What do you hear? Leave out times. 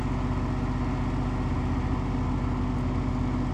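The Kubota 24.8 hp diesel engine of a Ditch Witch HX30-500 vacuum excavator running at a steady low speed.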